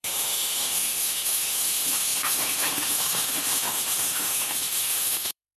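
Kitchen tap running into a plastic bowl of ivy gourds while hands swish and rub them clean, with a few light knocks of the gourds against the bowl. The water cuts off suddenly near the end, leaving only a faint steady hiss.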